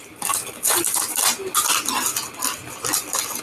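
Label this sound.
snack bag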